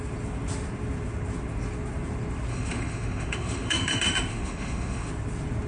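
Laboratory glassware clinking: a quick cluster of a few ringing glass taps about three and a half seconds in, over a quiet, steady hum.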